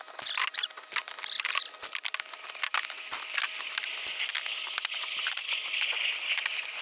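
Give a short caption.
Split firewood being loaded into a plastic sled.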